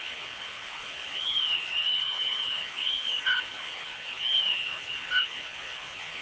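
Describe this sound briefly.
Bald eagle calls slowed to quarter speed, heard as drawn-out thin whistling notes over a steady hiss. One long held note opens, and two groups of wavering notes follow that rise and fall.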